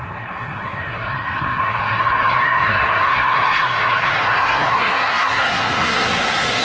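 A Boeing 777-200's twin Pratt & Whitney PW4000 turbofans at full takeoff thrust during the takeoff roll. The jet roar swells as the airliner nears, then holds loud, with a steady engine whine that drops in pitch as it passes.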